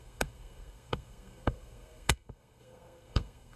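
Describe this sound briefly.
Hampton Bay Glendale ceiling fan running.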